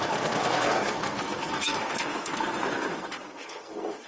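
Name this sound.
fishing reel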